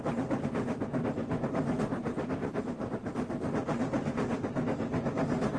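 Steam locomotive running along the track, a fast, even rhythmic beat of chuffs and wheel clatter.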